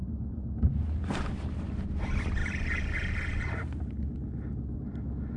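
Boat motor running steadily at trolling speed with a low hum. Between about a half and three and a half seconds in, a louder hissing rustle sits over it, with a sharp sound near its start.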